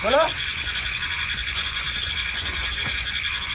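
Frogs croaking in a steady, pulsing night chorus, with a short shout from a man's voice just after the start.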